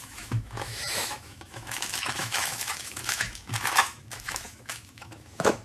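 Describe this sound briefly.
Trading-card pack wrappers being torn open and crinkled in hand, in irregular bursts of rustling and crackling.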